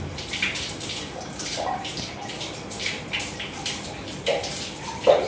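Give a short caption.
Water splashing in short irregular bursts in a small bathroom, as a person washes with water.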